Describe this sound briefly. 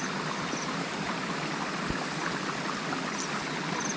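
Steady rain falling on a rice paddy, an even hiss, with a few faint short high chirps now and then.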